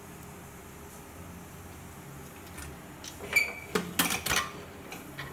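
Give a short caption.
Stainless-steel pressure cooker lid being set on the pot and closed.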